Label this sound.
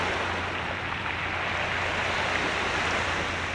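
waves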